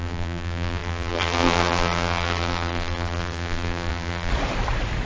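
Small shore wave washing up onto the sand: a hiss that swells about a second in and fades away over a couple of seconds. Under it, a steady low rumble of wind on the microphone.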